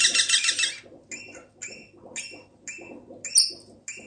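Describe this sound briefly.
Eastern rosella parrot giving repeated bursts of fast, laugh-like chattering.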